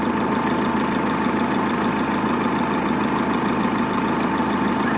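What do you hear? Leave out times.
A vehicle engine idling steadily, an even hum with a faint steady tone and no change in speed.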